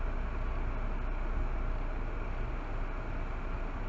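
Steady low engine rumble of vehicles idling at a standstill, heard from inside a car's cabin with a heavy lorry standing close alongside.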